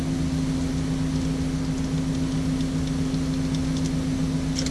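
Heavy truck's diesel engine idling steadily with a constant low drone, heard from inside the cab. A couple of light clicks sound near the end.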